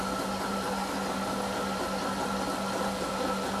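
Sous vide immersion circulator running in its water bath: a steady mechanical hum with a constant low tone and a fainter high whine.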